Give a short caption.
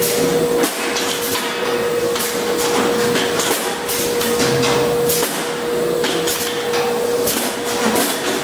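Schäfer & Flottmann automatic packaging machine running as it handles cardboard cases.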